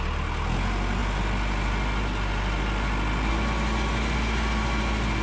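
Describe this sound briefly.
Case 580 Super L backhoe's diesel engine running steadily as the machine drives along in gear, heard from the operator's seat. The engine note changes several times along the way.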